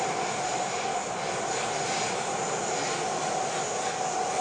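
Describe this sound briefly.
Passenger-cabin noise of a Chinese-built MTR metro train (A359/A360) running in a tunnel: a steady loud rumble of wheels on rail.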